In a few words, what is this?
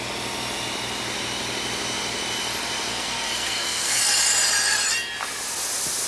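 power saw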